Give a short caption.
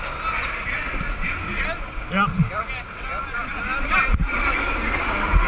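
Onboard running noise of an electric Power Wheels-based racing kart lapping the track, with its motor and wheels running steadily.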